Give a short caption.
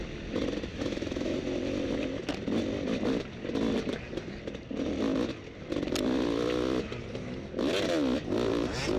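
Off-road dirt bike engine, heard from a helmet-mounted camera, revving up and down with the throttle.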